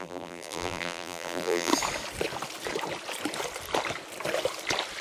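Kayak paddle strokes through lily pads: water splashing and trickling off the blade, with irregular small knocks and scrapes.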